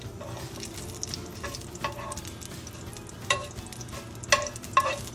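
Whole spices (panch phoron, bay leaves, dried red chilies) sizzle in hot oil in a nonstick kadai, the tempering stage of a dal, while a steel spoon stirs them. The spoon scrapes and clinks against the pan, with a few sharper ringing clinks in the last two seconds.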